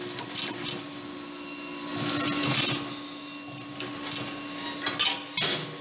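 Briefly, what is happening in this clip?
WAFIOS BM6 CNC wire bending machine running through its bending cycles.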